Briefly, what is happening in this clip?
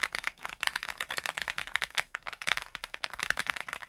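Continuous typing on a NuPhy Gem80 mechanical keyboard with PBT keycaps.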